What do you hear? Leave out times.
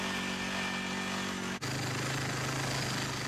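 ATV engine running steadily while riding.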